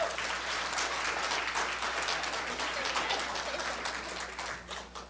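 Audience applauding: dense clapping that starts suddenly and dies down near the end.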